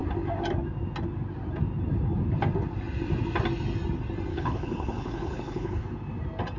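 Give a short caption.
JCB 3DX backhoe loader's diesel engine running steadily under load while the backhoe arm digs and swings soil, with scattered clanks and knocks from the bucket and boom.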